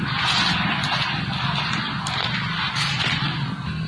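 Rustling with two sharp clicks from handling a coil of nylon snare line, over a low steady hum.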